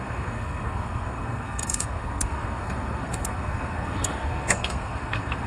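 Ratchet with a long handle and socket clicking in short, scattered runs as it works loose the 14 mm wheel-hub bolts on the rear knuckle, over a steady low background hum.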